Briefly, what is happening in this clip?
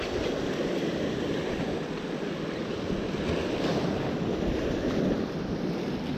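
Surf washing steadily over the rocks, with wind buffeting the microphone.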